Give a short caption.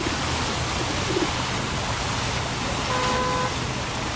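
A quiet room with a couple of soft clicks.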